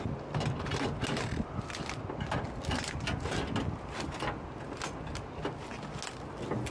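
Metal chimney pipe being handled and pushed into place: a run of irregular clicks, knocks and light clanks of sheet metal against metal.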